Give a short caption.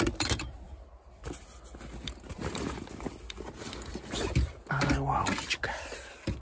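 Fishing rod and spinning reel being handled in a padded fabric rod bag: rustling of the bag with several sharp knocks and clicks.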